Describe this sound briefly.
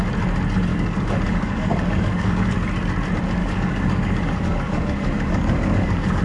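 Small motorboat's engine running steadily, with an even rushing noise over it.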